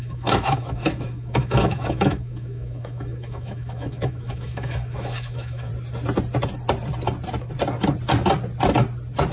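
The cover of a Lenovo M720Q tiny desktop being pressed and shifted back onto the chassis: scattered clicks and taps in two clusters, with one sharper click just before the end. The cover is proving tricky to seat. A steady low hum runs underneath.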